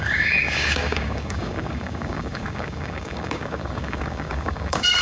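Metal ladle clinking against an aluminium pot and a plastic bowl as soup is ladled out, with a few sharp clicks. About four and a half seconds in, louder scraping with a squeaky tone as the ladle pushes chopped vegetables off a clay mortar into the pot.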